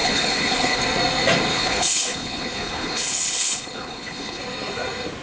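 Stopped JR 105 series electric train cars humming steadily during coupling, with two short blasts of compressed-air hiss, about two seconds in and about three seconds in, the second the longer. A faint click comes just before the first hiss, and the hum dies away near the end.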